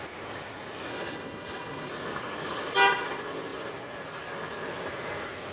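A vehicle horn gives one short toot about two and a half seconds in, over a steady hum of street traffic.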